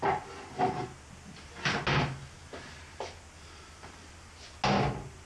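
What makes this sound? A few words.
kitchen cupboard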